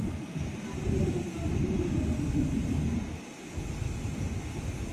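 Wind buffeting the microphone: a loud, uneven low rumble that drops out briefly about three and a half seconds in, over trains moving slowly through a station's tracks.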